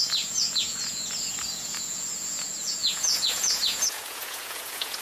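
Small birds chirping in quick, short falling notes over a steady hiss of rain. The chirping stops abruptly about four seconds in, leaving only the rain.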